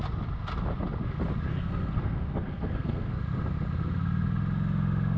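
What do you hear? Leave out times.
Motorcycle engine running while the bike is ridden.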